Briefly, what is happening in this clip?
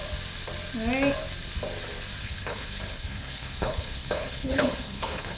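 Diced carrots sizzling in a frying pan as they sauté, with a wooden spatula stirring them.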